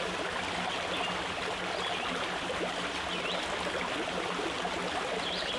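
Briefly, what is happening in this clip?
Steady rush of running water, with faint short high chirps scattered through it.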